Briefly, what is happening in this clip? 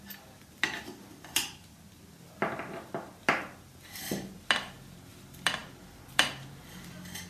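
Irregular sharp clicks and light knocks of hard plastic as an old push switch is twisted and unscrewed by hand from a MotorScrubber handle's switch housing.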